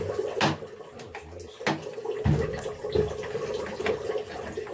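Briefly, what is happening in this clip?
Water running steadily from a gas water heater being drained, with a few sharp clicks and knocks as the gas control valve is turned and handled.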